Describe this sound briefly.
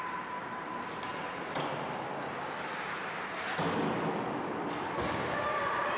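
Ice hockey play in a rink: a steady scraping hiss of skates on the ice, broken by several sharp knocks of sticks, puck and boards.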